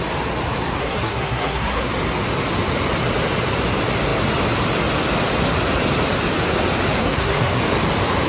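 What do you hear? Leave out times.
Large plaza fountain's water jets and cascades splashing.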